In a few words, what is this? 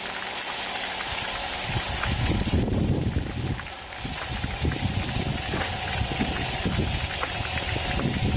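water pump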